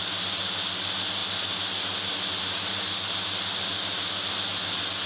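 High-expansion foam generators discharging foam from a hangar ceiling: a steady rushing hiss with a faint low hum underneath.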